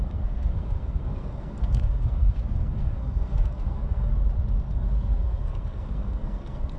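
Wind buffeting a GoPro's microphone while riding a bicycle: a steady low rumble, with two sharp clicks, one about two seconds in and one near the end.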